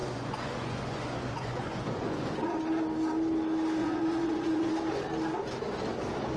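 Tram running on street track, a steady rumble and rattle of wheels on rails. Held steady tones sound over it, the longest from a little before the middle to about three-quarters through.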